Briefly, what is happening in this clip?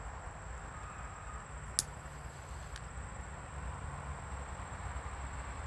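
Outdoor ambience: a steady, high insect drone over a low rumble.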